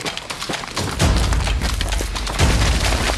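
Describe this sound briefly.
Hurried footsteps through dry scrub, with branches rustling, scraping and snapping against clothing and a handheld camera, and heavy thumps of camera handling. The noise is irregular and close to the microphone.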